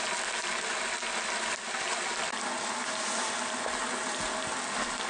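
Food sizzling in a frying pan: a steady hiss with a few scattered small pops.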